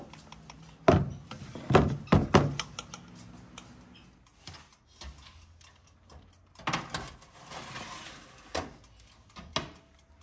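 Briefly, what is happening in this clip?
Clunks and knocks of a baking tray and the glass door of a countertop electric oven being handled.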